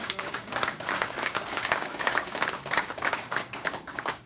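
A small group applauding, many hands clapping quickly, fading out near the end.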